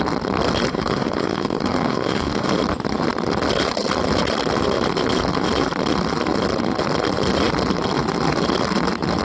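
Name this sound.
wind noise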